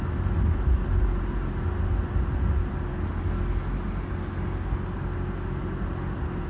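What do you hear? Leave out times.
Renfe series 446 electric commuter train moving away along the station tracks.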